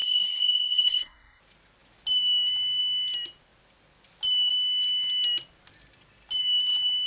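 Burglar alarm circuit's horn sounding a steady high-pitched tone in four bursts of a second or so each, roughly every two seconds: the alarm has been triggered on test.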